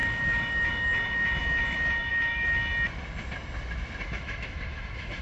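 Level-crossing warning bell ringing in quick strikes, about three a second, then stopping abruptly about three seconds in as the last wagons clear the crossing. Under it, the low rumble of the container freight train's wagons on the rails, fading as the train moves away.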